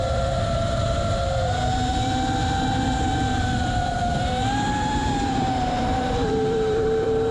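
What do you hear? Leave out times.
FPV racing quadcopter's electric motors whining as it flies, several tones drifting up and down independently as the throttle changes.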